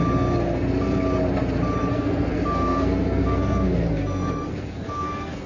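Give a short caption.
Forklift engine running and revving up and down as it carries a loaded pallet.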